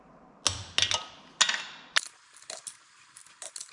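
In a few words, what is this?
torque wrench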